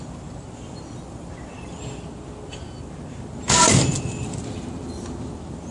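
A longbow arrow shot: about three and a half seconds in, a single brief, sharp whoosh and smack as the arrow arrives at the string-hung target.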